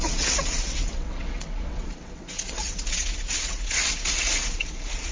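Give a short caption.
Lohmann Brown hens scratching and pecking through soil and leaf litter.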